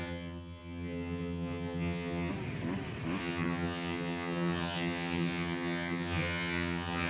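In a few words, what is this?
motorcycle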